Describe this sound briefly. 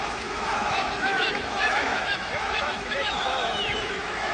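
Football stadium ambience: a steady hiss with scattered distant shouts and calls.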